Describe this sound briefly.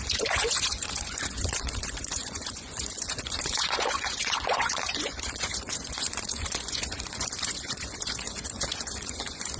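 Water pouring steadily out of the open end of a pipe and splashing onto rocks, with a few brief whooshes that fall in pitch.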